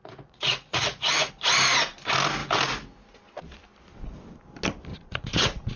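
Cordless drill driving long wood screws through a pine frame into a tabletop, in a string of short bursts with the motor pitch rising and falling.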